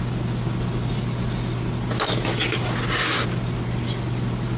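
Steady low hum, with a few light clicks about two seconds in and then a brief scrape as a thin laser-cut wooden piece is slid across and lifted off the wooden tabletop.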